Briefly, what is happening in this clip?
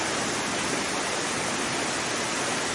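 Steady rushing water, an even unbroken hiss with no separate wave swells rising and falling.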